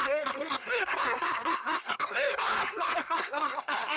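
People laughing hard and loud, in quick repeated bursts of laughter with no pause.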